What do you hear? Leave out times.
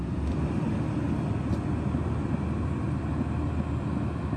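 Hidromek HMK 310 LC crawler excavator's diesel engine running loud under hydraulic load as the machine travels and digs.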